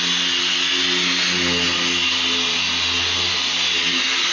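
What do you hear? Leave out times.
Handheld electric car polisher running at speed six under medium pressure, its foam pad working the paint of a car door: a steady motor hum and whine that wavers slightly in pitch.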